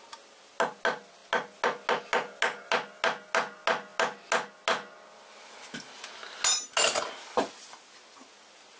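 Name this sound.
hammer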